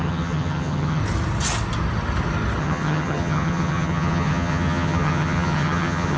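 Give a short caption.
A steady low engine rumble, as of a motor vehicle running nearby.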